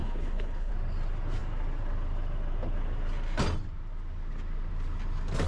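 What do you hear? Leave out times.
Volvo FH540 truck's 13-litre six-cylinder diesel running steadily.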